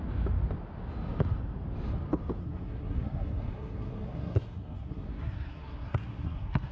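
Nike True Grip basketball bouncing, about six sharp separate bounces spaced irregularly, over a low steady background rumble.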